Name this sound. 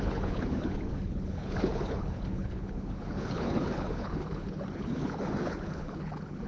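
waves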